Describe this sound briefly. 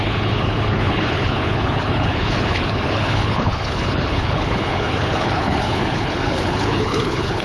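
Slag pot carrier's engine running steadily under a rushing noise as the carrier tips its pot and molten slag pours into the pit.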